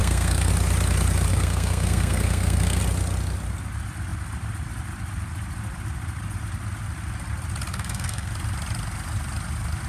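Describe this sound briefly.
Vintage tractor engine running steadily while pulling a plough.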